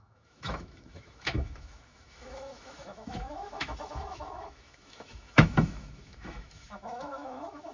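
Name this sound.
chicken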